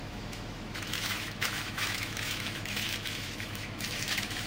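Parchment paper crinkling and rustling as it is handled and rolled around a log of chocolate mixture, starting about a second in.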